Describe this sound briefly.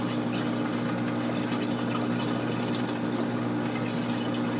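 Saltwater aquarium sump running: a steady rush of circulating water with a low, even pump hum.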